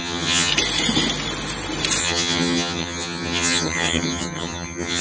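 Automatic LED bulb holder pin assembly machine running: a steady hum under frequent, irregular sharp clicks and clacks as the tooling works and the holders move along the track.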